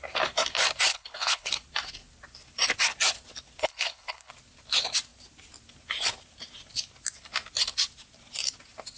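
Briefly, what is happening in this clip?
Origami paper being handled and creased: a run of short, crisp paper rustles and clicks.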